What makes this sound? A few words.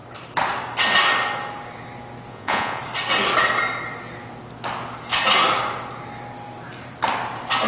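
breathing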